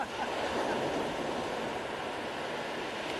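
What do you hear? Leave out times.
Sea waves breaking and surf washing up onto a pebble beach: a steady rush of water.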